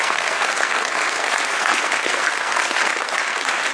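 A large crowd applauding: dense, steady clapping.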